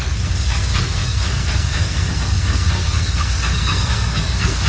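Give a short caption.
Former Huntington & Broad Top Mountain 2-8-0 No. 38, a 1927 Baldwin Consolidation steam locomotive, approaching slowly.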